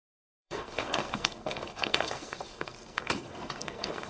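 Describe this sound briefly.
Clear plastic shower curtain crinkling and rustling, with its rings clicking on ceiling hooks as it is hung up.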